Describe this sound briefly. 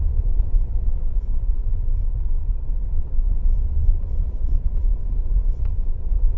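Ford EcoSport driving along a rough unpaved track, a steady low road and tyre rumble.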